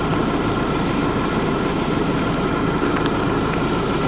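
A vehicle engine idling steadily: a low, even hum with a faint steady whine above it. A few faint small clicks come near the end as the flashlight is handled.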